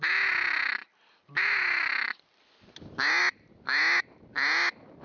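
Loud, close duck quacking in the hen-mallard pattern: two long drawn-out quacks, then a run of shorter quacks about one every two-thirds of a second.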